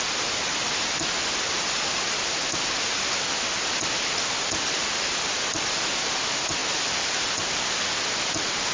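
Distant paintball markers firing single shots across the field, heard as short, sharp pops about once a second at uneven intervals over a steady hiss.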